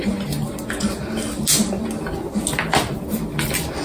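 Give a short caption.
Shells of freshly roasted chestnuts cracking and crinkling as they are peeled by hand: scattered small sharp clicks and cracks.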